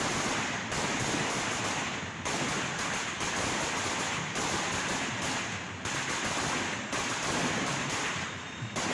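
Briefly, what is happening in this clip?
A long string of firecrackers going off in rapid succession as one loud, unbroken rattle of bangs.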